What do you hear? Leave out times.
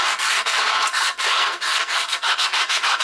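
Sandpaper rubbed by hand on a steel axe head.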